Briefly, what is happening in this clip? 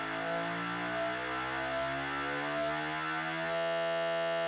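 Duck-quack and goose-honk samples from the Thirty Dollar Website sequencer, looped faster and faster, so the repeats blur into a buzzing drone that rises in pitch.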